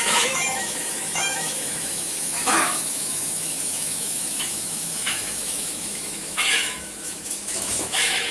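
A Doberman whimpering in short, high whines, some sliding up in pitch, with a few louder rustling sounds.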